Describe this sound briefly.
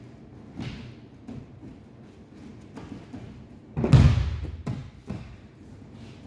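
Bodies landing on padded dojo mats in aikido breakfalls.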